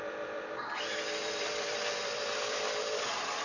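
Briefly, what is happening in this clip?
Small electric drive motor and gears of a radio-controlled CAT 745 articulated dump truck toy whining in short runs, starting and stopping as it is driven.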